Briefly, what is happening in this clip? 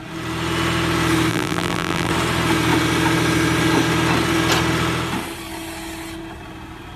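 Tractor diesel engine powering a backhoe attachment, running steadily.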